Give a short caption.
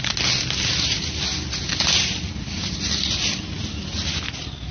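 Grass and weeds being pulled up by hand: irregular rustling and tearing of stems and leaves, with a few sharper tears standing out.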